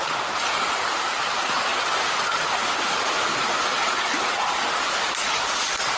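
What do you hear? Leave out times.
Shallow creek running over rocks, a steady rushing of water.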